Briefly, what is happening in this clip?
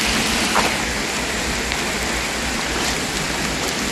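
Steady outdoor hiss with a few faint, short clicks scattered through it.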